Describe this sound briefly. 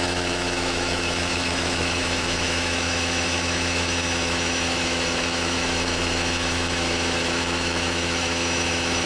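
Ingco 20V brushless cordless rotary hammer drill with a 14 mm masonry bit hammer-drilling into a concrete block.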